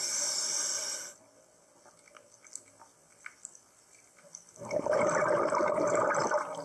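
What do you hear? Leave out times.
Scuba diver breathing through a regulator underwater.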